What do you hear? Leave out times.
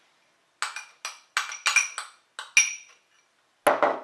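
A metal spoon scraping and clinking against a small glass bowl while scooping out coconut oil: a quick run of about seven sharp, ringing clinks.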